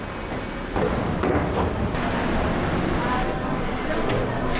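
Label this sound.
background voices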